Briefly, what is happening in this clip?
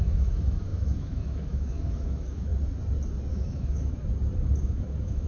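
Insects singing outdoors: a steady high-pitched drone with a faint regular pulsing, over a low, uneven rumble.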